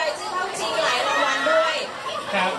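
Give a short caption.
Several people talking at once, with voices overlapping in a chatter.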